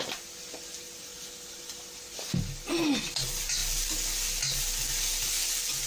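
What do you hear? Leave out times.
Steel spoon stirring and scraping frying masala in a black kadhai, over a steady sizzle.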